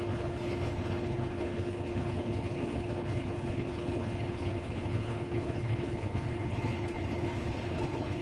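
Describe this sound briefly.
Tractor engine running steadily under load, heard from inside the closed cab.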